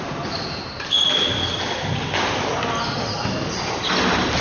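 Squash rally on a wooden-floored court: the ball knocking off racquets and walls, with a rubber-soled court shoe squeaking on the floor about a second in in one high, steady squeak.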